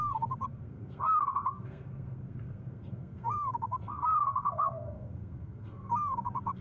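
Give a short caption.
Zebra dove (perkutut) cooing.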